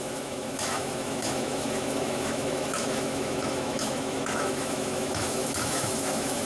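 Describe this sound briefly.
Spatula scraping and tapping in a frying pan as eggs and cheese are scrambled, over a steady sizzle of frying.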